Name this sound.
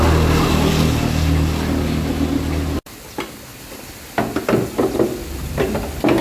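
machine hum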